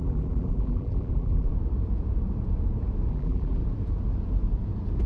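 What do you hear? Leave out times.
Car cabin noise while driving.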